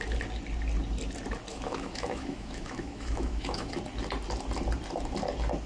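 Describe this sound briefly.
Hot water poured in a thin stream from a stainless steel kettle into a ceramic mug, faintly trickling and splashing with irregular small drips and ticks, over a faint low rumble.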